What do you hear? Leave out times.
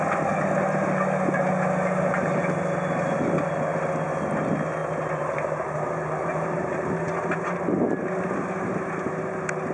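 John Deere 8430 tractor's six-cylinder diesel engine running steadily under load while pulling a disc cultivator through stubble.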